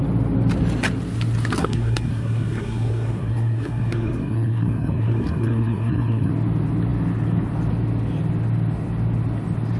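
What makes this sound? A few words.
engine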